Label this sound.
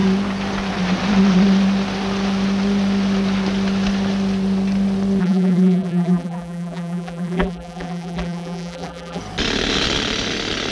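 construction machinery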